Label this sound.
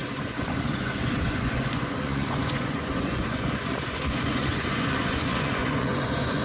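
motor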